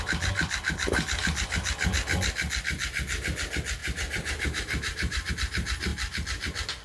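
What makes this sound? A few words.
cat toy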